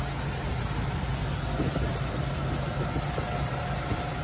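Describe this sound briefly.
An engine running steadily, a loud low drone.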